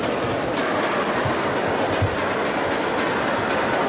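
Badminton rally: sharp racket strikes on the shuttlecock and footfalls on the court, several in quick succession, over a steady murmur of the arena crowd.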